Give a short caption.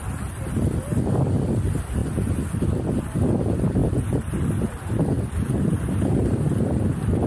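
Wind buffeting the microphone of a body-carried 360° camera in uneven gusts, mostly a low rumble.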